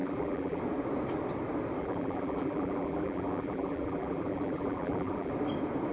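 Steady rushing hum of a Boeing 777 cabin in flight: engine and airflow noise heard from inside the passenger cabin, with a few faint clicks.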